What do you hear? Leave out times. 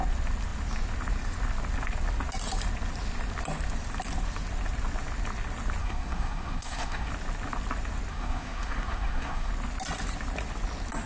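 Soup bubbling in an aluminium pot of vegetables and whole shrimp, with scattered short clinks and knocks from a metal spoon on the pot as the shrimp go in and are stirred.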